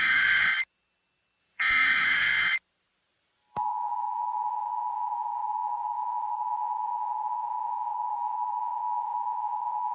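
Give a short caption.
Emergency Alert System tones.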